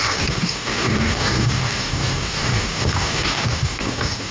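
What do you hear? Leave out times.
Cinema audience settling in their seats: scattered rustling, shuffling and small knocks.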